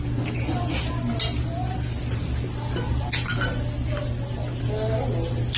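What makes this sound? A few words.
cutlery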